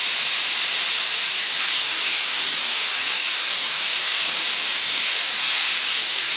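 Angle grinder running free at full speed, not cutting: a steady rushing hiss with a thin, constant high whine.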